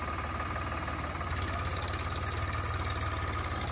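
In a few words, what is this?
tractor engine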